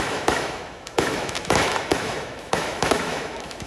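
Fireworks going off: a string of sharp bangs at uneven intervals, some in quick pairs, each trailing off in an echoing decay.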